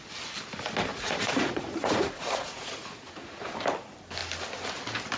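Hard-shell suitcase being opened by hand: a few knocks and scraping rustles as the shell is handled and the lid is laid back open, the sharpest knocks about a second, two and three and a half seconds in.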